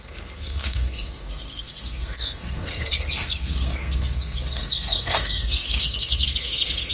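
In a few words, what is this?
birds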